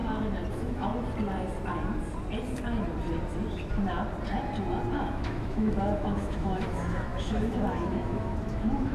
Greifenhagener Brücke, Greifenhagener Str., Berlin, Deutschland - masking game
masking_game - late saturday afternoon next to the stairs down to the s-bahn tracks on the small pedestrian bridge over the s-bahn: in time with the timetables, the incoming and outgoing trains mask the accordion player not far away and the generally gentle atmosphere....and the announcement at the beginning marks our special time..